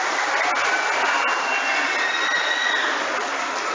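Steady crowd applause from an assembly of students, clapping with hands only, with a few faint high voices showing above it.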